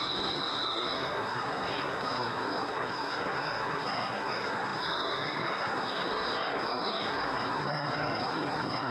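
Steady outdoor ambience: an even hiss under a constant high-pitched trill, with a few short high whistles and two quick downward chirps about six and a half seconds in.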